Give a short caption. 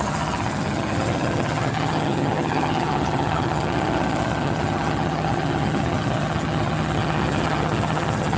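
Small compact tractor's engine running steadily, with a rapid, even clatter, as the tractor drives along carrying passengers.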